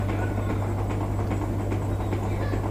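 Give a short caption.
Knife cutting a baked vermicelli sweet into squares in a glass baking dish: many faint clicks and scrapes as the blade meets the glass, over a steady low hum.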